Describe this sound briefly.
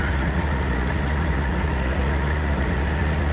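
Fire truck engine idling steadily: a constant low hum with an even hiss above it.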